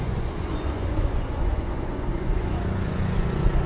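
Street traffic: a steady low rumble of passing vehicle engines, with one engine's hum growing a little stronger in the second half.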